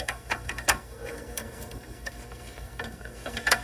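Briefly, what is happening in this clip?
Small screwdriver working the screw terminals on an alarm control panel's plastic terminal block: irregular small clicks and scrapes as the terminal screws are loosened and the wires pulled out.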